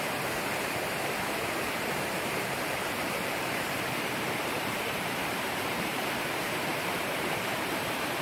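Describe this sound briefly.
Mountain stream rushing over boulders and small rapids.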